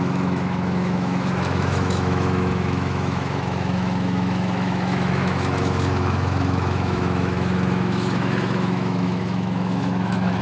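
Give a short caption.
2015 Lawn-Boy walk-behind gas mower running under load while cutting grass, its engine note holding steady.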